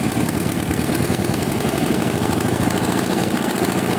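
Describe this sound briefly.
1957 DMW Dolomite motorcycle's engine running steadily, with a rapid, even train of firing pulses.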